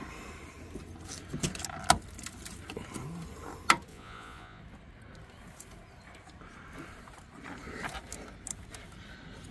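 Scattered small clicks and rattles of hands handling a plastic power distribution box and its wiring connectors in a truck's engine bay, with a few sharper clicks, about two and four seconds in and near the end.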